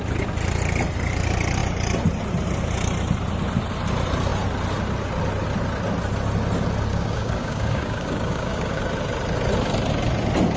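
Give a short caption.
Diesel engines of a JCB 3DX backhoe loader and a Mahindra 575 tractor running steadily at low revs.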